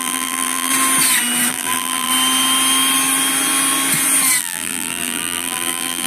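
Electric juicer running with a steady motor whine as pineapple pieces are pressed down its feed chute with the pusher. Its pitch dips briefly about five seconds in.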